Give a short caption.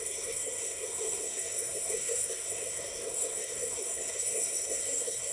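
Radio-controlled 8x8 tow truck's crane drive running with a steady whine and hiss, holding one pitch.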